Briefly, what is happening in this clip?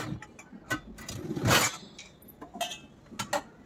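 Stainless steel bowls, plates and utensils clinking and knocking against each other and against the wire racks of an IFB dishwasher as it is loaded. Scattered sharp clinks throughout.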